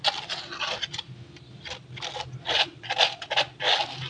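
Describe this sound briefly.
Plastic spoon spreading desi ghee over a crisp tandoor-baked besan roti: soft, irregular scraping strokes against the bread's surface.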